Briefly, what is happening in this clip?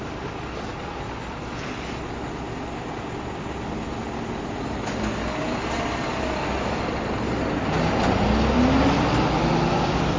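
Kawasaki Z1000's inline-four running through a BEET Nassert Evolution exhaust, mostly a steady idle with small changes in pitch.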